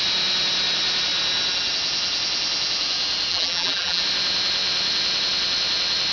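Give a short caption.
Zoomie Products Model 66 2x72 belt grinder running its abrasive belt on a 1 HP motor under variable-speed drive.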